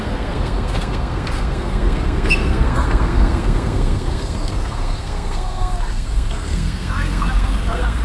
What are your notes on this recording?
soundmap: cologne/ nrw, strassenecke morgens, fahrzeuge, kinderwagen, fahrräder, kinder und mütter, project: social ambiences/ listen to the people - in & outdoor nearfield recordings